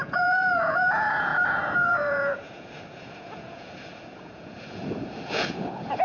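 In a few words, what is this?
rooster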